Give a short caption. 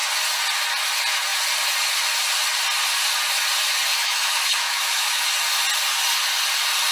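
Hand-held gas torch on a hose from a yellow fuel cylinder, its flame hissing steadily as it heats metal in a steel pan.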